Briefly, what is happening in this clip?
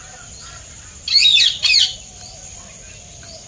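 Indian ringneck parrots giving courtship chatter.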